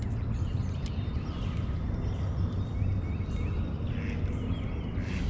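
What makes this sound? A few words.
duck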